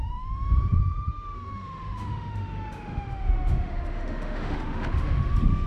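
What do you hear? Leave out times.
Police siren wailing: a tone that slides slowly down.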